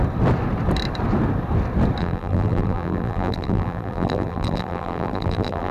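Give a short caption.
Wind buffeting the microphone of a camera on a moving road bicycle, a loud, uneven rumble over the hiss of the tyres on asphalt. Faint short ticks sound now and then.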